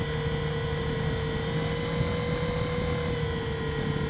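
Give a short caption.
Syma S107C mini RC helicopter's small electric rotor motors whining steadily, heard close up through its onboard camera, the pitch dipping briefly several times.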